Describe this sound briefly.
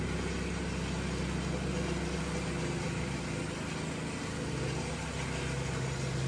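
Gas-engine plate compactor running steadily, its small engine and vibrating plate beating the ground with a rapid, even pulse.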